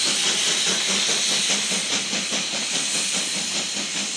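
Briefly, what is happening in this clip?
ČSD class 555.0 steam locomotive 555.0153, a two-cylinder ex-German class 52 2-10-0, working hard on departure. Its exhaust beats come in a steady rhythm and grow louder as it approaches, with steam hiss.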